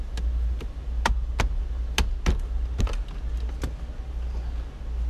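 Plastic interior trim around a car's centre console being handled: a string of sharp, irregular clicks and taps over a steady low rumble.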